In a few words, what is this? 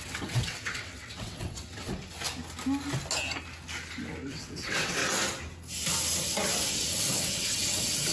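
kitchen tap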